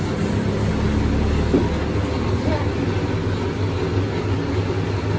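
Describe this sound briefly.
A vehicle engine idling steadily under street background noise, heard as a low, even rumble.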